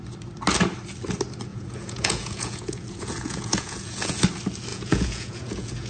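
Plastic shrink wrap being torn and pulled off a trading-card box, crinkling and crackling in irregular bursts.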